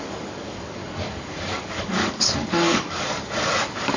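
Small iron sliding and rubbing over cotton patchwork pieces on a padded pressing board, with faint rustles and scrapes as the fabric is handled.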